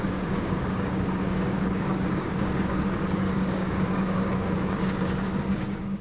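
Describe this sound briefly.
A truck engine running steadily while it tows a recovered car.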